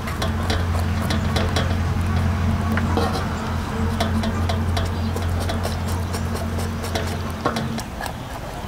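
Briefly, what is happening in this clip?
Small knife scraping and trimming fat from a raw pig stomach over a metal basin: a run of small wet clicks and ticks.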